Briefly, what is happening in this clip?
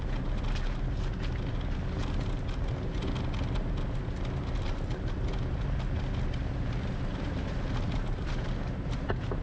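Heavy wind rumble buffeting the microphone while riding, over city street traffic.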